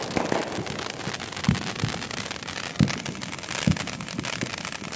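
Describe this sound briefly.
Ground fountain firework spraying sparks: a steady hiss broken by scattered crackling pops.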